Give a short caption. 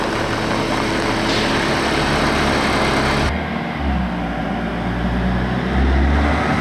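Audi S3 Sportback's 2.0-litre turbocharged four-cylinder engine and exhaust heard from outside the car as it drives by and accelerates, in several short clips cut together with changing engine pitch.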